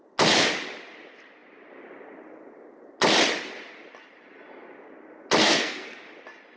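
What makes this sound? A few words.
rifle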